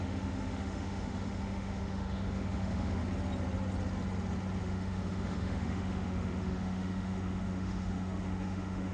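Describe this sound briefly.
Diesel engines of a tipper dump truck unloading dirt and an old Komatsu crawler bulldozer working beside it, running steadily with a constant low hum.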